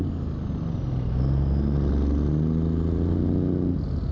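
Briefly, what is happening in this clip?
Heavy truck's diesel engine pulling hard up through the gears.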